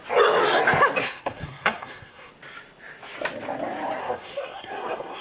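A dog vocalizing, loudest about half a second in and again more quietly near the end, with a couple of sharp knocks about one and a half seconds in.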